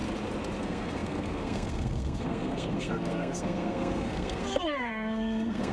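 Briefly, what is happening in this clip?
BMW 525i E34's M50B25TU 2.5-litre straight-six heard from inside the cabin under acceleration, its pitch climbing steadily through each gear.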